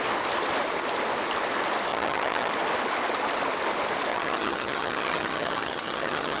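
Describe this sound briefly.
A shallow stream running over rocks: a steady rush of flowing water.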